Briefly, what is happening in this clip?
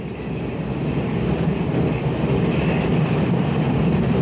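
Taiwan Railway Fu-Hsing express passenger carriage under way, heard from on board: a steady low rumble of wheels on rail with faint clicking.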